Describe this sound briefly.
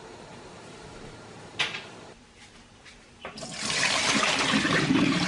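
Water poured from a stainless steel pot into a stainless steel kitchen sink.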